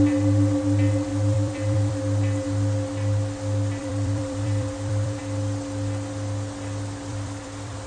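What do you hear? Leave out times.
A struck bell ringing and slowly fading.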